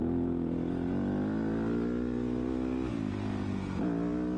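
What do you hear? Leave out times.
Yamaha dirt bike engine running under way, the pitch rising and falling several times as the throttle is opened and closed.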